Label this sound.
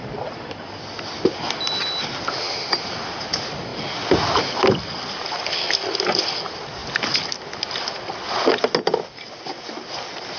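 wind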